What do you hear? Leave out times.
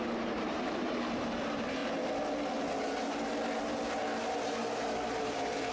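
A pack of NASCAR Nationwide Series stock cars running at race speed, their V8 engines at high revs overlapping into one steady, loud drone of several pitches.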